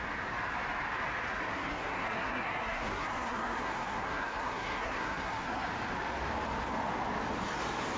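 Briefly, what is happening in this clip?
Steady city road-traffic noise, a continuous hum of passing vehicles.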